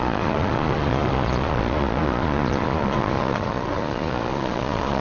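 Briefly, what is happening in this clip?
City street ambience.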